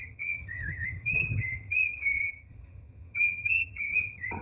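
Cockatiel whistling a tune: a string of short, clear whistled notes, about three a second, in two phrases with a pause of under a second about halfway through.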